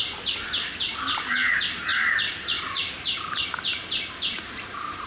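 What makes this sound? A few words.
bird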